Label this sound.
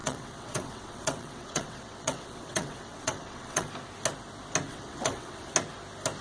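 pendulum clock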